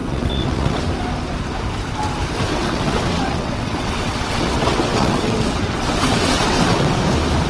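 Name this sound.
wind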